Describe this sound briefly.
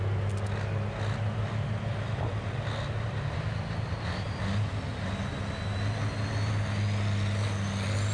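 Diesel semi-truck engine running at full power under heavy load in a pull run, its note wavering.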